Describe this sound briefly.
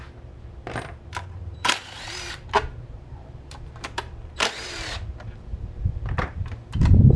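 Cordless drill run in short bursts on the engine cover's fasteners, with clicks and knocks of handling in between.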